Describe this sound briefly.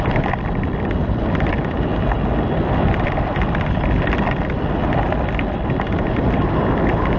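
Steady wind buffeting on a moving ride-mounted camera, over the rumble and rattle of tyres on a rough dirt and gravel track.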